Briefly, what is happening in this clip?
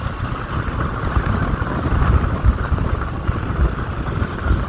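Wind buffeting a phone's microphone on a moving tower swing ride, low and gusty.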